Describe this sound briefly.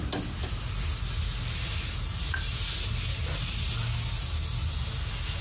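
Hand work on a spray-foam proportioner's high-pressure pump.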